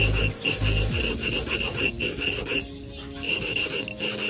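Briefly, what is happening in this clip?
Hand filing with a flat steel file: quick repeated rasping strokes as the hook points of a homemade squid jig are sharpened by hand.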